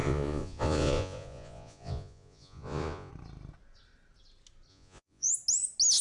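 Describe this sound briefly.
A warthog grunting in quick short bursts.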